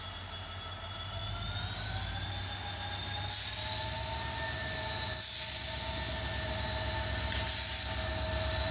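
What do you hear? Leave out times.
WDP4D diesel-electric locomotive's 16-cylinder two-stroke engine pulling a passenger train away from a station.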